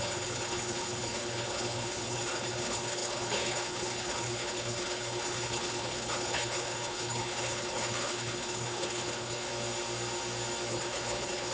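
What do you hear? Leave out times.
Steady electrical mains hum, with a few faint clicks scattered through it.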